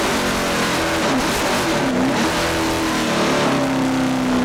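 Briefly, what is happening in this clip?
Ford Boss 302 small-block V8 of a 1970 Bud Moore Trans Am Mustang, heard from inside the cockpit at racing speed. The revs climb, drop away and climb again through a series of corners, over steady cabin and road rush.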